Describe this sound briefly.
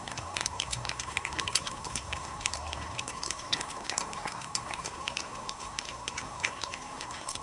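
Domestic cat licking a lickable paste treat squeezed from a tube: faint, quick, irregular wet tongue clicks, over a faint steady hum.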